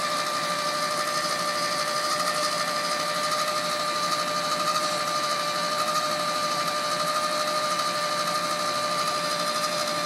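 A small electric motor whining steadily with an even pitch, faint and unchanging.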